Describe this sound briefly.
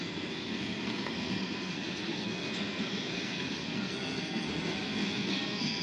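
Freight train of covered hopper cars rolling past at close range.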